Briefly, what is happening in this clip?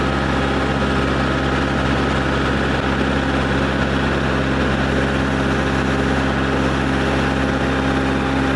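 Kubota MX tractor's diesel engine running at a steady speed.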